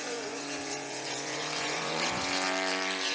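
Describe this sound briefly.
Saito FG-61TS 61 cc horizontally opposed twin-cylinder OHV gasoline engine, turning a 22×10 propeller on a quarter-scale Piper Pawnee model aeroplane in flight, running steadily.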